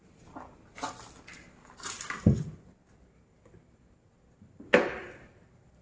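Plastic food storage containers handled on a kitchen counter: light clatter and rustling, a dull thud about two seconds in, and a sharp knock about four and a half seconds in as a container is set down.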